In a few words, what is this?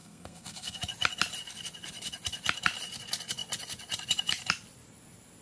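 machete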